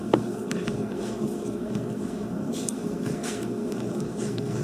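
Handling noise as a homemade AA battery pack, wrapped in tape, is pressed into a plastic cordless phone handset's battery compartment: a sharp click about a third of a second in, then light scraping and rustling over a steady low hum.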